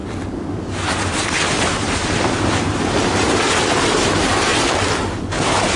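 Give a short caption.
Outdoor wind noise that fades in and builds, broken by several brief crunching bursts.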